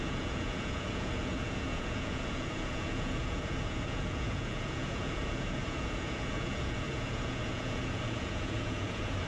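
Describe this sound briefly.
Steady cabin noise of the Embraer Phenom 300E's twin Pratt & Whitney Canada PW535 turbofans at idle thrust, heard in the cockpit: an even hiss with faint steady whining tones.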